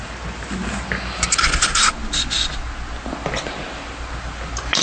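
A plastic gear-oil bottle being handled and squeezed while oil is poured into a snowmobile gearbox fill hole: a few clusters of short crackles and scrapes, then one sharper click near the end.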